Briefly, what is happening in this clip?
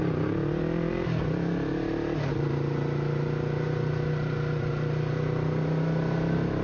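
Yamaha YZF-R3's parallel-twin engine through an Akrapovič full-system exhaust, heard on board while riding.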